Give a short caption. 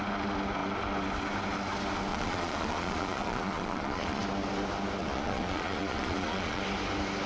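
Propeller aircraft engine running loud and steady at one unchanging pitch.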